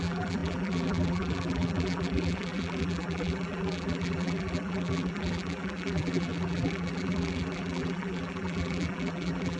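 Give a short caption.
Marble cutting saw running steadily with a constant hum, its blade grinding through a marble slab.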